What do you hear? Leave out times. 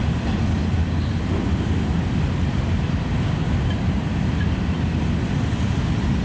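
Freight cars of a passing BNSF freight train rolling by on the rails, a steady, unbroken rolling noise.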